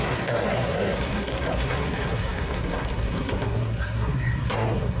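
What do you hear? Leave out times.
Heavy earthmoving machinery working: diesel engines running steadily.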